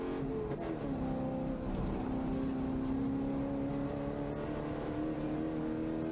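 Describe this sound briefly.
C5 Corvette Z06's LS6 V8 at race pace, heard from inside the cabin: loud, its pitch climbing under acceleration and dropping back several times as the car works through the corners.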